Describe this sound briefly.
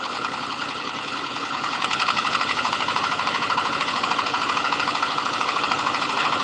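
Boat engine running steadily, a continuous mechanical drone with no change in speed.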